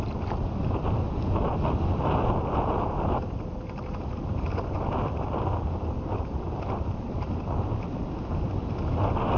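Wind buffeting the microphone of a dog-pulled kick scooter moving along a dirt track, over the steady rumble of its tyres, with gusts swelling about one and a half seconds in and again near the end.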